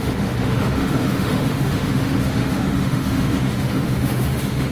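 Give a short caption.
Roller coaster train running along its steel track, heard from on board the front car: a loud, steady rumble and clatter of wheels on the rails.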